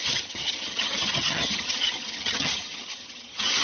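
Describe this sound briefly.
Tall, dry grass stalks being hacked and slashed at the base with a long-bladed hand tool.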